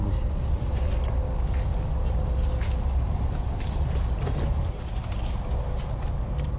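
Footsteps and rustling through dense brush and branches, with scattered sharp snaps and clicks, over a steady low rumble of wind and movement on the body-worn camera's microphone.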